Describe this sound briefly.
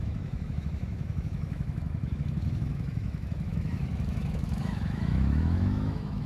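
Diesel engine of a Plasser track-maintenance machine running as the machine moves along the track, a steady low rumble.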